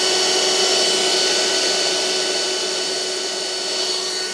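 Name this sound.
leaf blower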